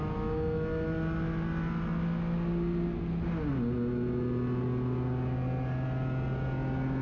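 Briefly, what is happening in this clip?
Citroën C1 race car's three-cylinder engine under hard acceleration.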